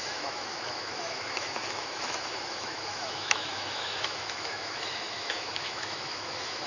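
Steady high-pitched insect drone of crickets or cicadas in the forest, with one sharp click a little over three seconds in.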